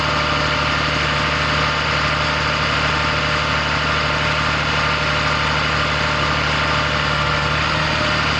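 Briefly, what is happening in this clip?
Cummins ISB 5.9-litre six-cylinder turbo diesel engine idling steadily at an even speed.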